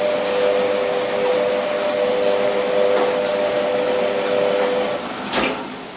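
Steady hum of a kitchen appliance, with a few pitched tones, that stops about four and a half seconds in, followed shortly after by a single sharp click.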